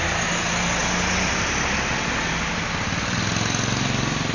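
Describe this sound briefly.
Street traffic: motorbike and car engines running and passing.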